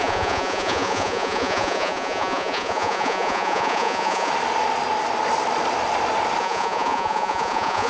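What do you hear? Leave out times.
Hydraulic crawler excavators working in mud: diesel engines running with a steady hydraulic whine, broken by a few sharp metal clanks.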